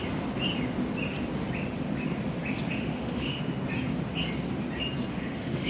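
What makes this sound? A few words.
bird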